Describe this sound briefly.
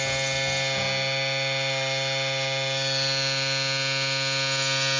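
Small airbrush compressor running with a steady electric hum, with a faint hiss of air as the airbrush sprays paint.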